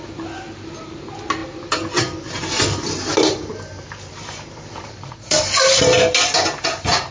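Aluminium lid knocking and scraping against the rim of an aluminium kadai as it is lifted off, with a sharp clink a little before three and a half seconds in and a louder run of metal clatter from about five and a half seconds in.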